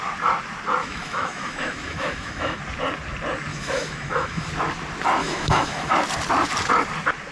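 Wire-haired pointer panting rapidly, about three to four breaths a second, as she works at a truffle spot. A single sharp snap or knock a little past halfway.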